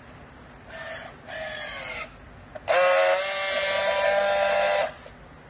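Battery-powered handheld strapping tool on polypropylene strap: two short motor whirs about a second in, sinking in pitch as the strap pulls tight, then after a click a louder steady whine for about two seconds as it friction-welds the strap.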